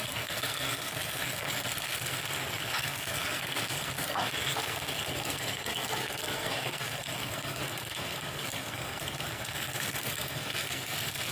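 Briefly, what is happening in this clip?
Chayote slices and sauce sizzling in a nonstick frying pan on the stove: a steady hiss.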